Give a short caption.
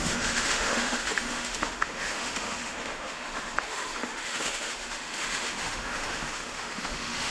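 E-mountain bike riding dirt singletrack: tyres rolling over dry dirt and crackly leaves, with small rattles and clicks from the bike and wind noise.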